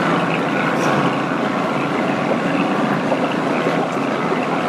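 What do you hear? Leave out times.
Motorboat engine running steadily as the boat moves across the water, with the rush of water and air around it.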